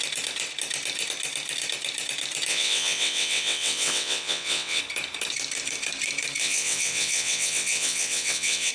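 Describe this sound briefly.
Small metal Flamelicker (vacuum) model engine running at speed on its spirit-lamp flame: a rapid, even mechanical clicking that runs without a break.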